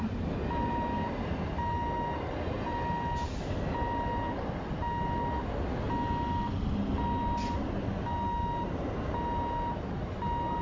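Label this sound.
level crossing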